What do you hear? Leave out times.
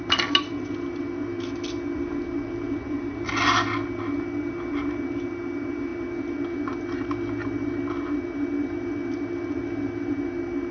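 Light metallic clicks and a short scrape of soldering tools being handled at a workbench, over a steady low hum.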